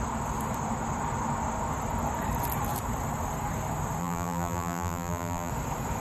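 Crickets chirring in a steady, unbroken high-pitched drone.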